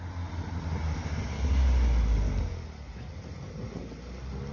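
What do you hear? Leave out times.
Cars driving slowly past one after another, with engines and exhausts running low, heard in several short cuts.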